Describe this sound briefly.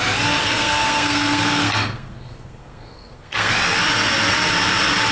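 Small cordless drill boring into wrought iron.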